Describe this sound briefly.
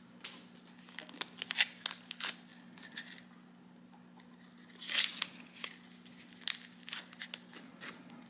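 Plastic film wrapper of an instant onigiri crinkling and crackling in irregular bursts as it is peeled back from the rice, over a faint steady low hum.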